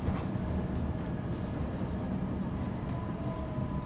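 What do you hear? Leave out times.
Tram running along its rails: a steady low rumble with a constant whine over it, and a few sharp clacks from the wheels on the track.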